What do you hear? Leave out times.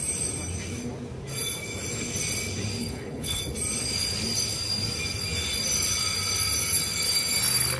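Steel wheels of a heritage electric tram squealing against the rails.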